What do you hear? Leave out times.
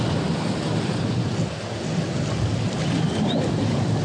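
Ocean surf washing against the boulders of a rock jetty, a steady rush, with wind rumbling on the microphone.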